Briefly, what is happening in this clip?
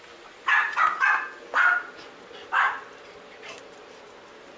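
Yorkshire terrier barking.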